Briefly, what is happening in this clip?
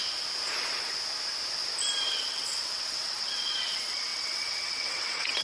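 Steady high-pitched insect chorus of crickets.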